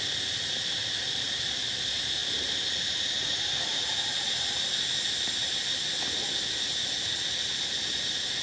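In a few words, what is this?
insects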